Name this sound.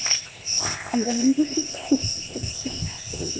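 insects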